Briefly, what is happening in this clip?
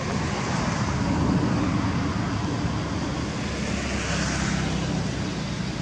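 Steady background traffic noise: a continuous low engine hum with a broad rushing sound over it.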